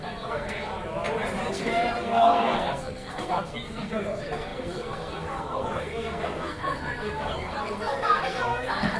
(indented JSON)
{
  "title": "Gongguan, Taipei - In the restaurant",
  "date": "2013-05-08 14:32:00",
  "description": "In the restaurant, Sony PCM D50 + Soundman OKM II",
  "latitude": "25.02",
  "longitude": "121.53",
  "altitude": "21",
  "timezone": "Asia/Taipei"
}